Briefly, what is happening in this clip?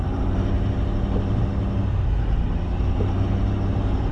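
Plow truck's engine running steadily as it drives the snowy road, heard close from the hood. It makes a low, even hum that rises and falls slightly in pitch.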